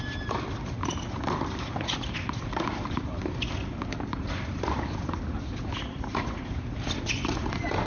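Scattered sharp knocks of a tennis ball on a hard court over faint background voices, as a player bounces the ball before serving. Near the end comes a louder racket strike on the serve.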